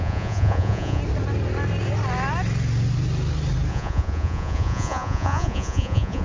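Loud, steady low rumble of city street traffic. Voices of passers-by come through it about two seconds in and again in the second half.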